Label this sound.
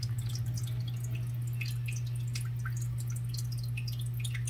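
hum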